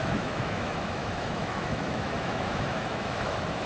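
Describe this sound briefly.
Rough sea surf breaking and washing up the beach in a steady rush.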